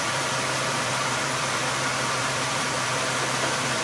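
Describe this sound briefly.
Car engine idling steadily, heard as an even, unchanging noise with a constant low hum.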